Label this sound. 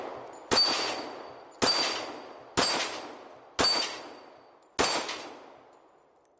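pistol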